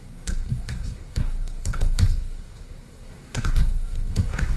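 Typing on a computer keyboard: bursts of quick keystrokes, with a brief pause a little past halfway.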